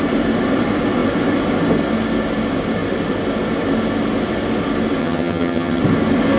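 Glow-worm combi boiler's fan running with a steady hum during a start-up attempt in which the burner fails to ignite. A sharp click sounds about six and a half seconds in.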